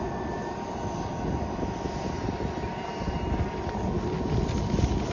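Radio-controlled model warbird planes flying low on their landing approach: a steady propeller and motor hum with a thin, even whine under a low rumble.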